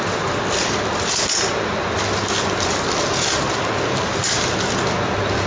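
A few light clicks and knocks from a toddler's metal push walker being tilted and shifted on foam floor mats, over a steady low hiss.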